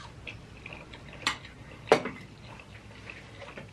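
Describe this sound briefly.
Close-up chewing and mouth sounds of people eating fried mozzarella sticks, with faint small crackles throughout.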